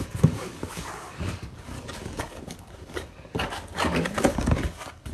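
Cardboard shipping box being torn and pulled open by hand: irregular rustling, scraping and tearing of the cardboard flaps, busier a little past the middle.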